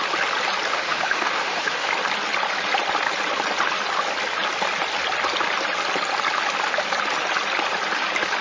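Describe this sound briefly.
Small spring creek trickling over rocks: a steady babble of running water.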